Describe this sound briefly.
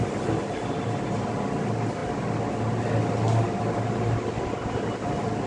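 Steady room noise: a low mechanical hum with a faint constant whine, like a fan or air conditioner running, and a few faint clicks.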